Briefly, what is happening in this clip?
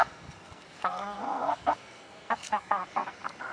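Backyard hens clucking.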